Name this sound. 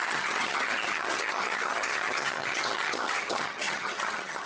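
applause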